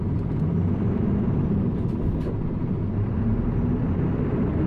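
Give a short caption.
Interior running sound of a Mitsubishi Fuso Aerostar city bus with a manual gearbox: diesel engine and road noise easing off, a quieter stretch with a brief hiss of air.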